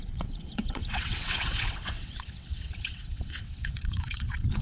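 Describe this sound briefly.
Hands and feet sloshing and splashing in shallow muddy water while groping in the mud, a string of small irregular splashes over a steady low rumble.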